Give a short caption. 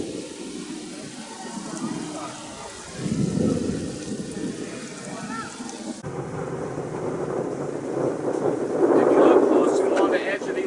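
Small boat's motor running steadily as the boat moves along, with wind on the microphone.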